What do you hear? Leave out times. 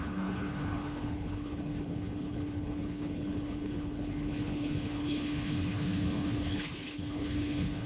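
Steady drone of CNC router machinery and its dust extraction running.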